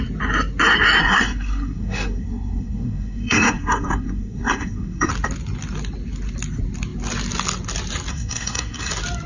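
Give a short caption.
Handling of a metal headphone stand and its clear plastic packaging tray.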